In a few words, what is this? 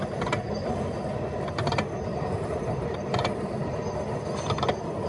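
machine tool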